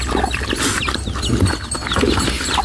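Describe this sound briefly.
Several dogs eating from a metal bowl and a plastic bucket.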